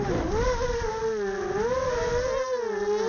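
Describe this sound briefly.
Graupner Alpha250 racing quadcopter's electric motors and propellers whining, heard from on board, the pitch swooping up and down as the throttle changes through its manoeuvres.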